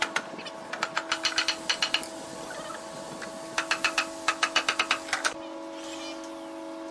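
Light hammering on wood: quick taps, about six to eight a second, in three runs that stop a little over halfway through, over a steady hum.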